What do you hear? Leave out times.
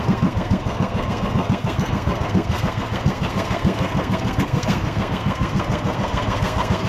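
A bangka outrigger boat's engine running steadily, with an even, rapid chugging beat.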